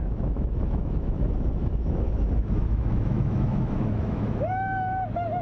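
Steady engine and wind noise inside the cabin of a skydiving jump plane. Near the end a person gives a long, high yell over it.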